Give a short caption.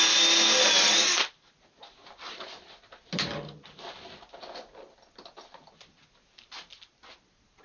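Cordless drill running.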